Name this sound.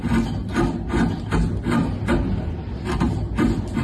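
carving chisel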